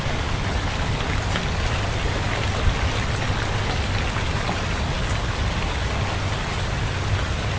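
Steady rain falling on a surface, with many small drop ticks scattered through it, over a faint low steady hum.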